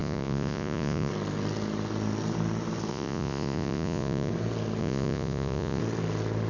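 Volvo FH truck's diesel engine running under full load at a steady pitch as it pulls a weight-transfer sled down the track.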